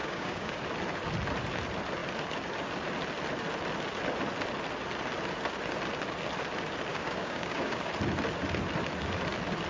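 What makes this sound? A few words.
rain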